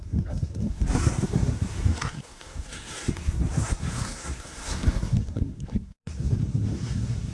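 Wind rumbling on the microphone outdoors, with rustling of clothing and movement in snow. The sound cuts out for a moment near the end.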